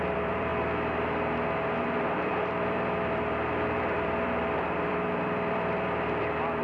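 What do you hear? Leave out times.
Steady hiss and hum of an open space-to-ground radio link, with a slow pulsing in the low hum.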